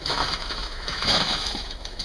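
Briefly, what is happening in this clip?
A sharp click, a short hiss.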